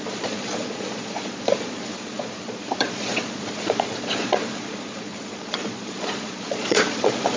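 Folded paper units of a modular origami ball rustling and crinkling as they are pressed and slotted together by hand: irregular small crackles and taps, with a sharper crackle about six and a half seconds in.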